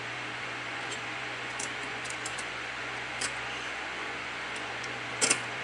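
Small faint clicks and taps as a phone's main circuit board is fitted and pressed into its plastic middle frame, with a sharper double click about five and a half seconds in, over a steady low hiss and hum.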